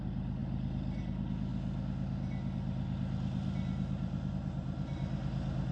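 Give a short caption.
Union Pacific diesel locomotive approaching at the head of a double-stack freight train.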